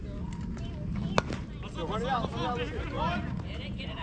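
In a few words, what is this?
crowd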